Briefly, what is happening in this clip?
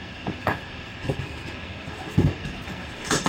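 Cardboard box being handled and opened by hand: scattered knocks, taps and flap scrapes.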